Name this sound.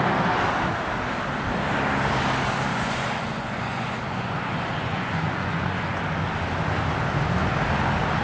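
fire truck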